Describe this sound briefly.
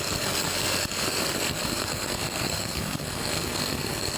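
Dirt-track race car engine heard from on board at racing speed on practice laps, running without its restrictor plate. The engine note climbs along the straights and falls away into the turns, over and over.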